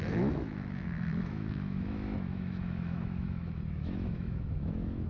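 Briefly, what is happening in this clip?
Motocross bike engine heard from the rider's own bike, revving up and down as the rider accelerates, shifts and backs off over the track.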